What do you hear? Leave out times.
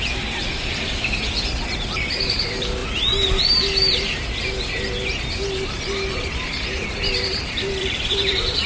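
Birdsong over steady background noise.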